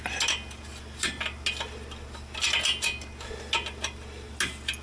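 Hand wrench on 17 mm steel nuts of a snowmobile engine: irregular metallic clicks and clinks as the nuts are worked loose, with a close cluster of clicks about halfway through, over a steady low hum.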